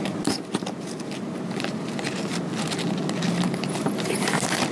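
Scissors cutting a thin plastic zip-lock bag: one sharp snip about half a second in, then faint crinkling of the plastic with a few small clicks near the end.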